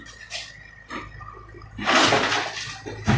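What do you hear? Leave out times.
Broken old asphalt tipped from a Komatsu PC78 excavator's bucket into a dump-truck bed: a few knocks.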